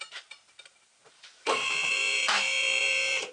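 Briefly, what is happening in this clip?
DeWalt cordless impact wrench run in short bursts, hammering a tie rod end stud nut tight, with scattered light clicks of tools and parts between the bursts.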